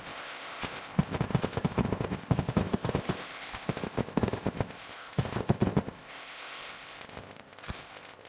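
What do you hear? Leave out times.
Aerial fireworks display.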